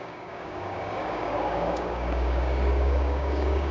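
A low, steady mechanical rumble that swells in about a second in and then holds, with one sharp click around the middle.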